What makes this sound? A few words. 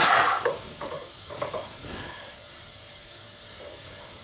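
handling noise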